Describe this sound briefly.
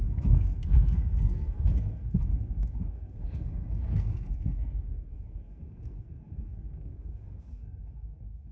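Mitsubishi Delica L400 van driving.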